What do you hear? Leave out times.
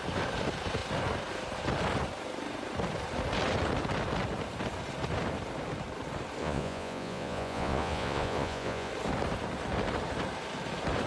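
Eurocopter Dauphin-type twin-turbine helicopter taking off.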